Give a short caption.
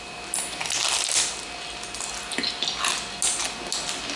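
Biting into and chewing a deep-fried rice-paper roll stuffed with ramen noodles: faint crisp crunches and wet mouth sounds.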